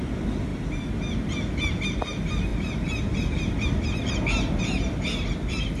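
A bird calling in quick, evenly repeated chirps, about four a second, starting about half a second in and stopping near the end, over a steady low rumble of wind.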